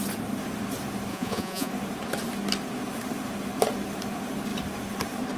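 Paper and thin cardboard rustling and clicking as the white documentation folder from an iPhone XR box is handled, with a sharper tap about three and a half seconds in, over a steady low hum.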